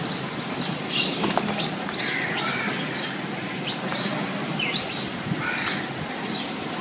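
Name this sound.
bird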